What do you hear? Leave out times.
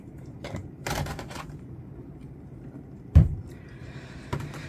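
Hands working with a plant pot and potting soil.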